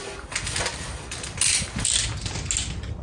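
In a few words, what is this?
handling tools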